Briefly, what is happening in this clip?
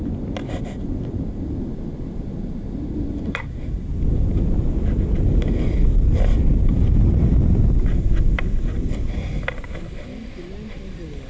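Wind buffeting the microphone of an action camera in flight under a paraglider.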